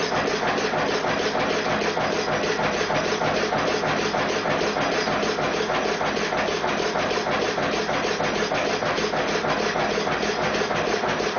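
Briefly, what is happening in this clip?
Single-cylinder Lister CS stationary diesel engine running steadily on waste vegetable oil, with a fast, even knocking beat.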